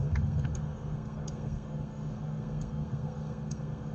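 Computer mouse and keyboard clicks: about six short, sharp clicks at irregular intervals over a steady low electrical hum.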